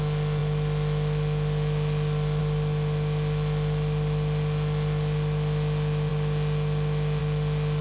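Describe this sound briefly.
A steady, unchanging low hum with a fainter higher tone above it, and no other sound.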